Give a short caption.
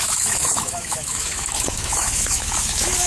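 Water trickling and splashing off a bamboo-framed fishing net lifted from shallow water, with a man wading.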